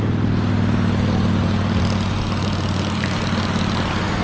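Several small go-kart engines idling together in a steady drone while the karts sit stopped.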